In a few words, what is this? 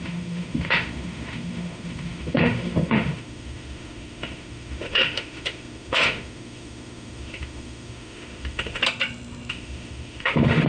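record changer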